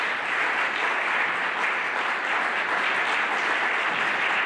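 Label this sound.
audience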